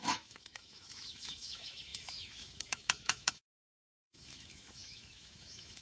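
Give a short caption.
Fish frying in oil in an aluminium pan: a steady sizzle, broken by sharp clinks of a metal utensil against the pan, one of them ringing. Before the sizzle sets in, there are only sparse light clicks and one loud knock.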